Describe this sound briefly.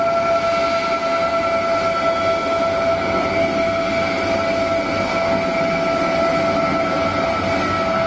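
Vickers VC-10's four rear-mounted Rolls-Royce Conway turbofan engines running at taxi power, a steady whine over a rushing roar.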